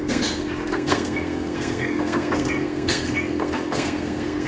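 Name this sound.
stationary engine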